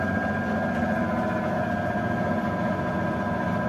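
Steady low hum of a household appliance running, with a few faint steady tones and no distinct events.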